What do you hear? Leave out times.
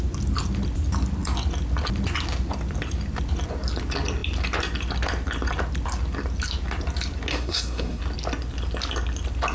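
Close-miked chewing and biting of a skewer of chewy rice cakes and tteokgalbi (grilled minced-meat patty), with many small wet mouth clicks throughout, over a steady low hum.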